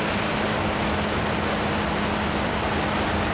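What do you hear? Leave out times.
Steady rush of airflow over the microphone of a camera on an aircraft in flight, with a constant low hum underneath.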